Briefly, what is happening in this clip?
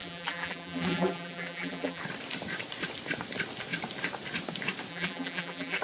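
Domestic cat chewing a baby rabbit: faint, irregular wet clicks and crunches of flesh and small bones.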